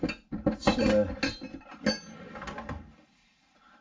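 Metal hand tools clinking and clattering together as a spanner is picked out from among them, a busy run of clinks over the first three seconds that fades out near the end.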